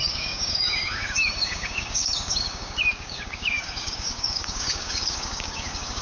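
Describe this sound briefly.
Many wild birds chirping and singing together in a morning chorus.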